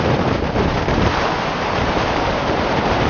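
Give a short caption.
Wind rushing over a helmet-mounted camera on a BMW motorcycle riding at road speed.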